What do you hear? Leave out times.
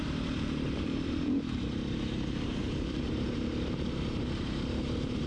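A 450 dirt bike's single-cylinder four-stroke engine running under way, its revs rising and falling several times with the throttle.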